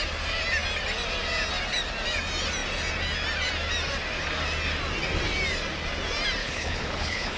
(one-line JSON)
{"title": "Bempton, UK - Kittiwake soundscape ...", "date": "2016-07-22 05:43:00", "description": "Kittiwake soundscape ... RSPB Bempton Cliffs ... kittiwake calls and flight calls ... guillemot and gannet calls ... open lavalier mics on the end of a fishing landing net pole ... warm sunny morning ...", "latitude": "54.15", "longitude": "-0.17", "altitude": "57", "timezone": "Europe/London"}